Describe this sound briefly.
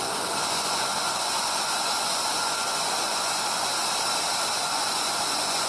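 F-22 Raptor's twin Pratt & Whitney F119 turbofans running loud in flight overhead: a continuous jet noise with a steady high whine.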